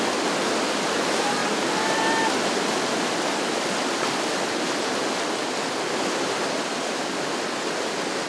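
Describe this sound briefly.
Steady rush of whitewater rapids.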